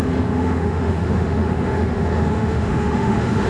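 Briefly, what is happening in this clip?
Steady cabin noise of a Boeing 787-8 airliner on its descent: a deep rumble of engines and rushing air, with a thin steady high tone running through it.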